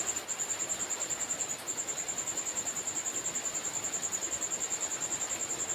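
Insect trilling, cricket-like: a high, steady pulsing chirp of about ten pulses a second, broken briefly twice in the first two seconds.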